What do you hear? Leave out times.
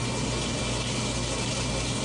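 Steady rushing noise with a constant low hum, and a few light clicks and knocks from food preparation on the counter.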